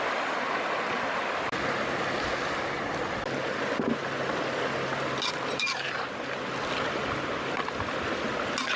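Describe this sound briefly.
Steady rushing of a swollen, muddy river.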